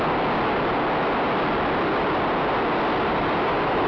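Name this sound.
noise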